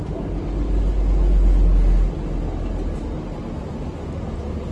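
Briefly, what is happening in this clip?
Interior ride noise of a New Flyer D40LF diesel city bus.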